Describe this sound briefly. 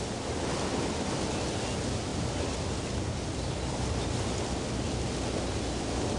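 Steady rushing noise with a low hum beneath it and no distinct events.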